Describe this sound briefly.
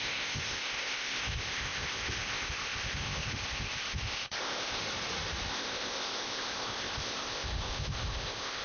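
Small waterfall pouring steadily at close range, a constant hiss of falling water, with uneven low gusts of wind on the microphone.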